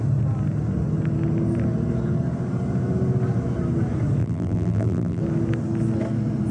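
NefAZ 5299 city bus heard from inside, under way: a steady engine drone and low road rumble, with a few faint clicks and rattles.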